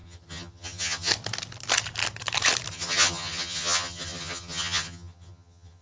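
Plastic wrapper of a trading-card pack being torn open and crumpled, a dense crackling that runs for about four seconds and then drops to a faint rustle.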